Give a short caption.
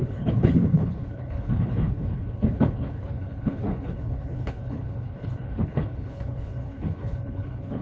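Inside a JR 651 series electric train pulling into a station.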